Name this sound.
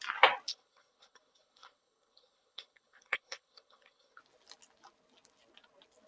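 bubble wrap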